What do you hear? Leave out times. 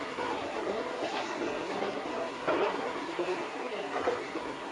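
Gotemba Line electric train passing over a level crossing.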